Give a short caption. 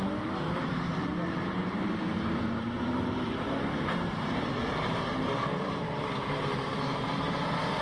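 Pre-1980 classic banger racing cars' engines running hard together in a race, several engine notes rising and falling as the cars accelerate and ease off.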